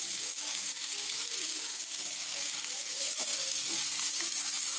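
Chopped vegetables and paneer cubes sizzling in oil on a flat tava griddle, with a steady hiss, stirred and scraped with a wooden spatula.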